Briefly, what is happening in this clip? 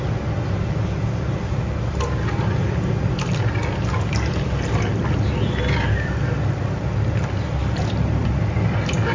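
Simmering stock in a pan being stirred with a plastic ladle: liquid sloshing and dripping, with scattered small splashes and ladle knocks over a steady low hum. The gravy is being thickened with a potato-starch slurry.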